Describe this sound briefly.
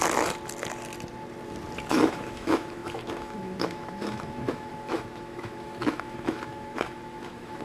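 Close-up crunching and chewing of a crispy deep-fried shrimp dumpling.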